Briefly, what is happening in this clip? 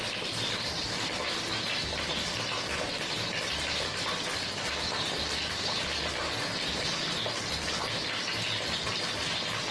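Hot oil sizzling steadily in a pot as vegetables deep-fry, a dense hiss full of fine crackles.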